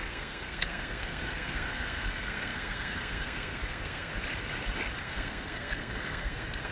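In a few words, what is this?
sea waves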